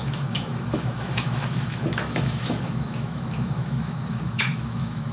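Scattered light clicks and clinks of corgi puppies feeding from a stainless steel bowl of kibble, over a steady low hum.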